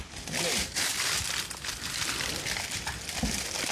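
Dry coconut palm fronds rustling and crackling, with a few sharp knocks.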